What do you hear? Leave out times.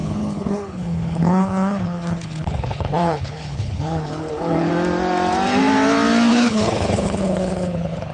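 Ford Escort rally cars' engines revving hard. The pitch climbs and drops again and again through gear changes and lifts, with louder swells as each car passes close.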